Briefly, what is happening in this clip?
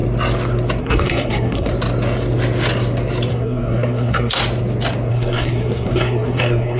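Close-miked chewing and crunching of a tortilla chip dipped in guacamole.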